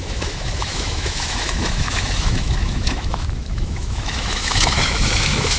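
Water splashing and churning at a river's edge, growing louder and busier about four seconds in, over a steady low rumble.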